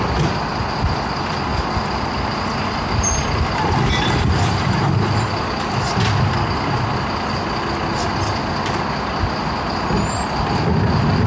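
Mercedes-Benz Econic bin lorry running at a distance while its Terberg OmniDEL lift tips a wheelie bin: a steady engine hum with a faint steady high whine, and low rumbling swells about three and a half seconds in and again near the end.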